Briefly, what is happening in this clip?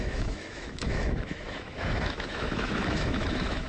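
Mountain bike descending a loose dirt trail: tyres rolling and sliding over loose soil, with the bike rattling and knocking over bumps in an uneven, rushing noise.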